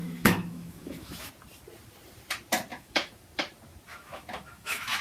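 Handling noise: a knock as a pair of headphones is set down on a desk, a second knock about half a second later, then several light clicks and some soft rustling near the end.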